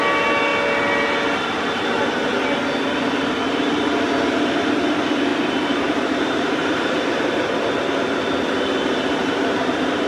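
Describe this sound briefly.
O-gauge model auto carrier cars rolling steadily over the track, a continuous dense wheel rumble and rattle that grows slowly louder as the long train passes.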